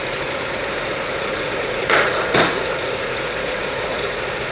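Visible V8 model engine test rig running steadily during the run-in of a new crankshaft, a low even hum with a faint constant whine. Two sharp clicks about two seconds in, half a second apart.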